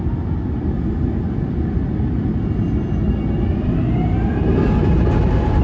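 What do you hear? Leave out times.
SEPTA Market-Frankford Line subway train (M-4 cars) pulling out of the station.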